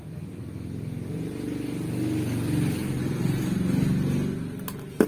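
A motor vehicle's engine passing by, swelling over a few seconds and then fading, with a couple of sharp clicks near the end.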